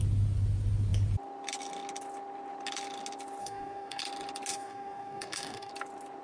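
Small screws and a screwdriver making scattered light metallic clicks and taps as the screen is screwed to the back frame of the all-in-one computer. A low steady hum underneath cuts off about a second in.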